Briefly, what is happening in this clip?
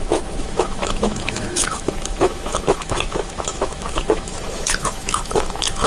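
Close-miked biting and crunching of hard honey wheat braided pretzel sticks.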